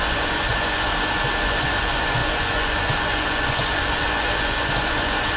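Steady microphone hiss with a faint high steady tone, and a few faint, scattered clicks from a computer keyboard and mouse.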